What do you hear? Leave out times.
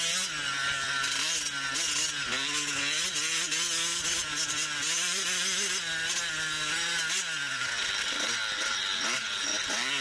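Husqvarna TC 85 two-stroke motocross bike ridden hard, its engine revving up and dropping back again and again as the throttle opens and shuts. The engine runs the whole time, with short crackles over it.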